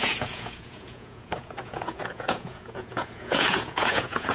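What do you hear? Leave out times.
Thin cardboard trading-card box being handled and torn open along its perforated flap: irregular scraping, crinkling and tearing.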